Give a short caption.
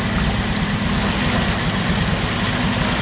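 Yamaha 150 outboard motor running steadily with the boat under way, with wind and water noise over it.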